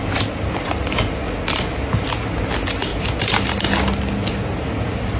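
Scattered light clicks and ticks of trading cards being handled, about a dozen, irregularly spaced, over a steady low fan hum.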